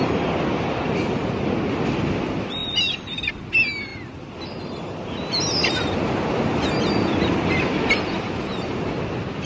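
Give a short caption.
Outdoor ambience.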